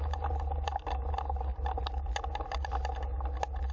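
Dog scooter rolling fast on a snowy road behind huskies, heard from a camera riding along. There is a heavy wind-and-road rumble on the microphone, a steady two-note hum, and many small clicks and rattles.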